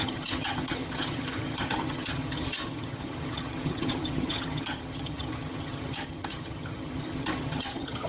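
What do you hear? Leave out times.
Irregular sharp clicks and light metallic clinks of the sheet-metal front plate and parts of a Rolleiflex Automat TLR camera body being handled and worked loose by hand. The clicks come in clusters, over a faint steady hum.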